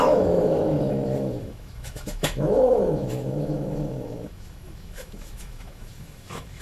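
Cat giving two long, low yowls, the first falling in pitch and the second rising then falling: the drawn-out calling of cats at mating.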